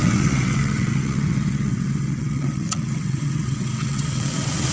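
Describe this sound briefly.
Truck diesel engine idling steadily.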